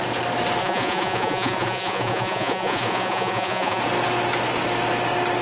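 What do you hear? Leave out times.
Calutech drum coffee roaster running with its cooling tray: a steady machine drone and hum under the swish and rattle of roasted beans being swept by the stirring arms over the perforated screen.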